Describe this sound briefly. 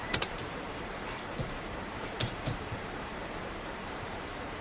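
Typing on a computer keyboard: irregular key clicks, a few of them sharper and louder than the rest.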